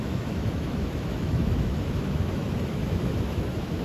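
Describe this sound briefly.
Ocean surf breaking and washing in over rocks and sand, a steady rushing wash, with wind buffeting the microphone.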